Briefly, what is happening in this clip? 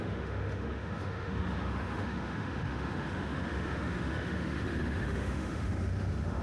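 A car driving past on the street.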